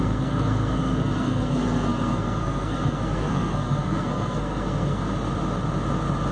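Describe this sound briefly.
MAN Lion's City Hybrid bus under way, heard from inside: steady rumble of road and drivetrain noise, with a whine from the electric drive.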